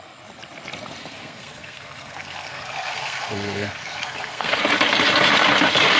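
Water splashing and pouring out of the drain holes of a perforated plastic oil-can crab trap as it is lifted out of a river, starting faint and getting loud about two-thirds of the way in.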